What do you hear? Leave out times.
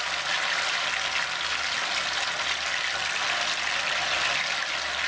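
Masala-coated fish pieces deep-frying in hot oil in a kadai: a loud, steady sizzle of bubbling oil.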